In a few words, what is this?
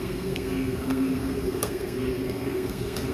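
laptop keyboard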